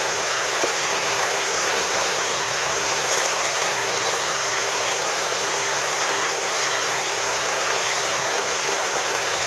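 Steady rushing of a river's flowing water, an even hiss with no breaks.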